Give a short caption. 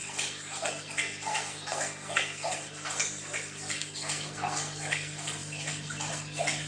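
Aquarium water bubbling and splashing without a break, over a steady low hum from the tank's running equipment.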